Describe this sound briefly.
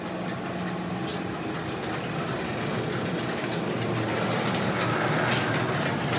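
Sectional garage door opening.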